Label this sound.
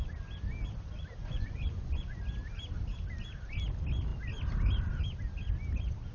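waterbirds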